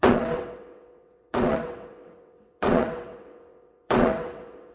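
Taurus 856 UL .38 Special revolver fired single action with Remington 130-grain full metal jacket rounds: four shots evenly spaced about a second and a quarter apart, and a fifth right at the end. Each shot rings and echoes off the walls of an indoor range.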